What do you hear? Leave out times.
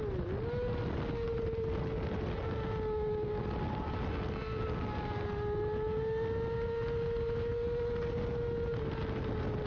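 600cc racing motorcycle engine heard onboard at racing speed, with heavy wind rush.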